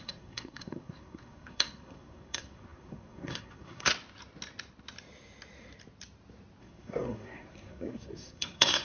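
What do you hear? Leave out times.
Plastic Lego bricks clicking and clacking as they are handled and pressed together.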